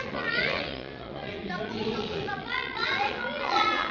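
Children's voices talking and calling out over a background of other chatter, with several high-pitched excited calls, loudest near the end.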